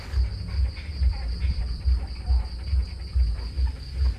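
Crickets trilling steadily and high, over an uneven low rumble.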